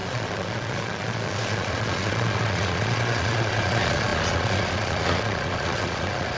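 An old truck's engine running steadily at low speed as the truck creeps forward, a low, even hum that stops shortly before the end.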